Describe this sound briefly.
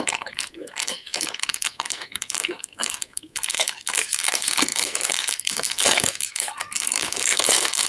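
Plastic wrapper of a Chocobar ice-cream stick crinkling and being torn open by hand.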